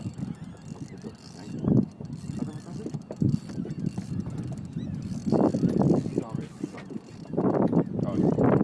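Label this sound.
fishing reel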